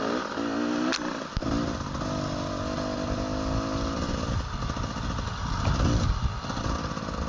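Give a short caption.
Enduro motorcycle engine running off-road, its revs rising and falling again and again.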